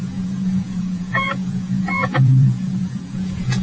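Computer DVD drive being ejected and reloaded: a few quiet clicks and two short buzzing tones from the drive mechanism over a faint steady hum.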